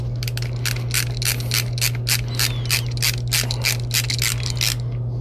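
Screwdriver tightening the brass terminal screw of a light switch down on a looped wire, with a quick, even run of clicks, about four or five a second, that stops shortly before the end.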